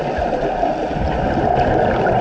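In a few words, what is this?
water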